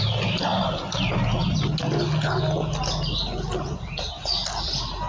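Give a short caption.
Fingers scraping and gathering rice on a plate while eating by hand.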